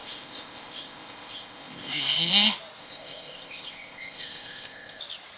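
A short vocal sound rising in pitch, about two seconds in and lasting under a second, over faint scattered high chirps.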